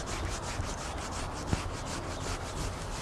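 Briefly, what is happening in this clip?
Fingers scratching a draft horse's coat: a quiet, rhythmic rasp of quick repeated strokes.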